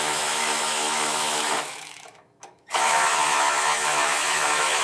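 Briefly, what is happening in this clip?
Small cordless electric ratchet driver running nuts down onto carriage bolts.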